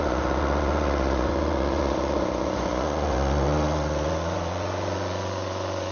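Peugeot diesel engine running steadily at raised revs on cleaning fluid fed from a fuel-system cleaning machine, during an intake and valve clean. Its pitch rises slightly about four seconds in.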